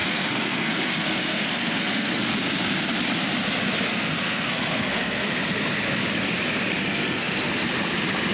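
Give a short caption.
Small waterfall pouring over a rock ledge into a stream, a loud, steady rush of water.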